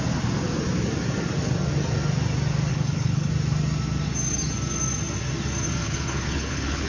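Steady low background rumble of the outdoors, with a faint thin high tone for about two seconds in the middle.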